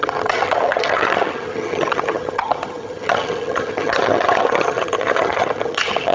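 Chrome vinyl wrap film crackling and crinkling as it is stretched and worked over a grille, in irregular clicks and short crackly bursts, over a faint steady hum.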